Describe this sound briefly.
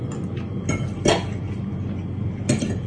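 Cutlery clinking against dinner plates during a meal: a few scattered light clinks.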